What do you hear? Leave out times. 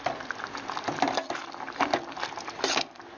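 Pot of stewed fava beans (ful) giving soft liquid sounds.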